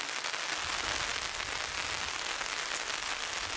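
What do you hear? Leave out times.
Rain pattering steadily on a camping fly sheet overhead, a dense hiss of drops.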